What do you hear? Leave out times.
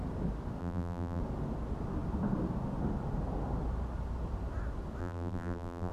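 Steady low rumble of wind on the camera microphone.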